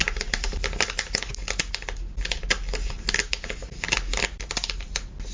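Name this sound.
plastic packaging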